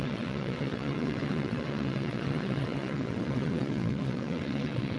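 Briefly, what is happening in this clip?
Steady rumble of engine and road noise heard from inside the cabin of a moving bus.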